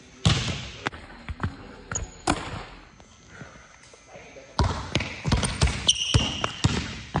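Basketball bouncing on a hardwood gym floor: a few single bounces, then a quick run of dribbles starting about five seconds in.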